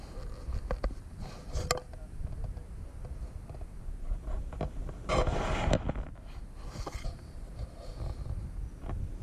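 Wind rumbling on the microphone, with a few scuffs and knocks; the sharpest is about one and a half seconds in, and a louder cluster comes between four and a half and five and a half seconds in.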